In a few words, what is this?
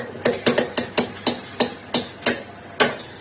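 cable tie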